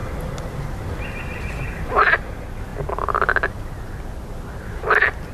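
Frogs calling at night: three short croaks, and one quick rattling call that rises in pitch partway through.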